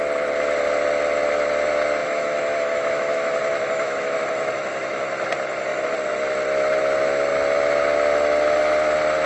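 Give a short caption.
Honda NSR150's two-stroke single-cylinder engine running under way.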